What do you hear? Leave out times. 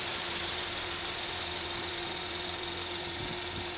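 Radio-controlled model helicopter running with its rotor spinning, a steady high-pitched motor whine over the rotor noise.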